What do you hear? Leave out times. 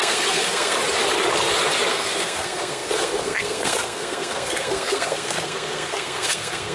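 Sea water sloshing and lapping around a sea kayak's hull.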